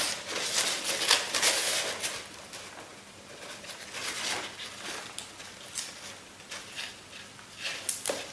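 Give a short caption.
Green crepe paper rustling and crinkling as hands handle it and tape it onto a paper cone, with irregular small crackles and clicks.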